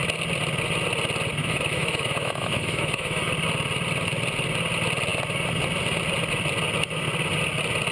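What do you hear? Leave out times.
Quarter midget race car's small single-cylinder engine running steadily at racing speed, heard up close from on board the car, with the engines of the other quarter midgets around it.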